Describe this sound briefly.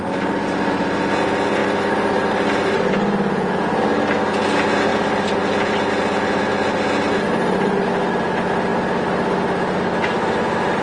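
Diesel engine of an SNCF B 81500 (AGC) railcar running, heard from on board.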